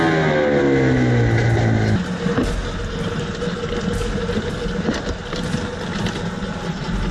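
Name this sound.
outboard motor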